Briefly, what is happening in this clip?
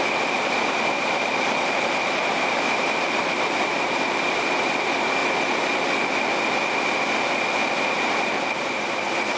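Wärtsilä 46 V-type medium-speed marine diesel engines running: a loud, steady mechanical din with a constant high whine over it.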